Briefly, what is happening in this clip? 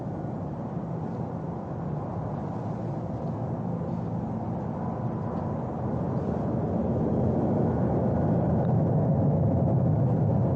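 Steady low background noise of the outdoor course.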